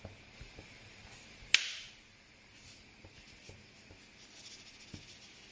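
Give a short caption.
Plastic seasoning shakers being handled over a cooking pot: faint scattered ticks and taps.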